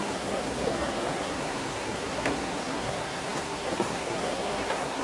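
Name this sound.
city ambience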